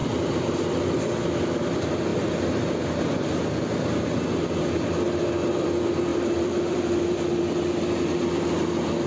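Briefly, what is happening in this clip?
Yanmar AW70GV rice combine harvester running steadily while cutting.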